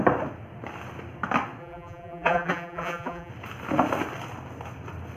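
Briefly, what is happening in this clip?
Packaging being handled.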